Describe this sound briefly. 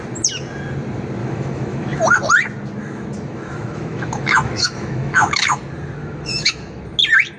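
African grey parrot calling.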